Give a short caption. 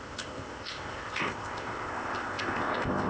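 Close-up chewing of fried chicken, with a few sharp crunchy clicks.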